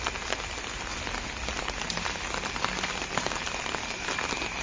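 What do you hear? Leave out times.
Light rain falling steadily on a wet lane, heard as an even hiss of many small drop impacts.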